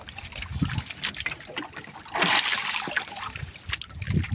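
Sea water splashing and trickling against a small fishing boat, with a louder rush of splashing about halfway through and scattered light knocks and taps.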